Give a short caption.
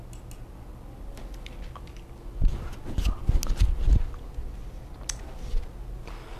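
Steady low room hum with faint scattered clicks.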